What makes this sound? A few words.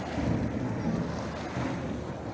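sea waves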